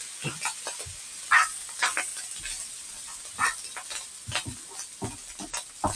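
Egg fried rice sizzling in a frying pan while it is stirred and tossed, with irregular scrapes and knocks of the utensil against the pan about once or twice a second.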